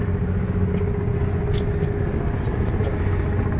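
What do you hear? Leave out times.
A boat's outboard motor running steadily at low speed: an even low hum with a steady mid-pitched tone over it. A few faint clicks come and go over it.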